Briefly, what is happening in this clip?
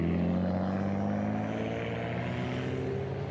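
Cars accelerating away and passing by on a wet road, engines revving up and down through the gears over steady tyre hiss from the wet pavement.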